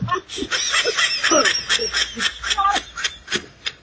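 Laughter in quick, repeated bursts.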